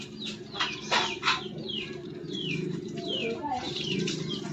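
Birds chirping: a string of short chirps, each falling in pitch, repeating every half second or so over a low steady hum. Two brief sharp crackles stand out about one and a half seconds in.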